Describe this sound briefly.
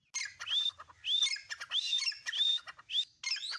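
Grey francolin calling.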